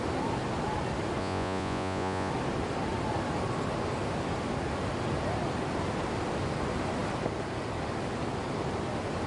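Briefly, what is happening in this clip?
Fast river current rushing over rapids and a low weir, a loud, steady wash of water noise.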